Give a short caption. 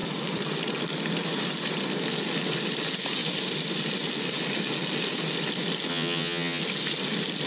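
Trout fillets sizzling in butter in a nonstick frying pan over a camp stove.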